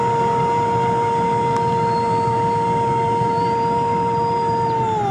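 A football commentator's long held goal cry, "gooool", on one steady note for about five seconds that slides down and trails off near the end, calling a goal just scored.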